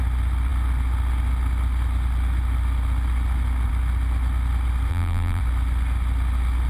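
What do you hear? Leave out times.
Yak-52's nine-cylinder Vedeneyev M-14P radial engine running steadily in flight, heard inside the cockpit as a loud, deep, even hum.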